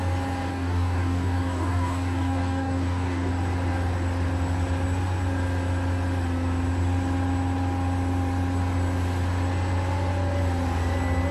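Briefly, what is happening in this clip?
Huina 1580 RC excavator running as it works its bucket: a steady low drone with higher whining tones from its electric motors that shift in pitch now and then.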